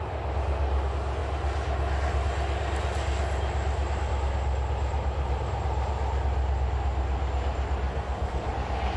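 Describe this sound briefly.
Montana Rail Link diesel freight locomotives pulling a train of tank cars past at close range.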